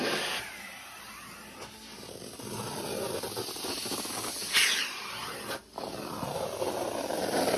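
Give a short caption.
Hot water extraction machine's vacuum running through a stair tool drawn over carpeted stair treads, a rushing, hissing suction that swells with each stroke of the tool, several times over.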